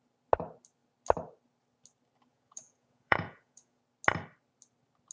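Move sounds of an online chess board: four sharp wooden knocks as pieces land, the moves coming about a second or two apart. Fainter high mouse clicks fall between them.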